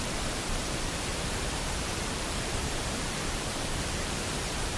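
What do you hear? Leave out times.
Several streams of a waterfall crashing down rock into a pool: a steady, even rush of water.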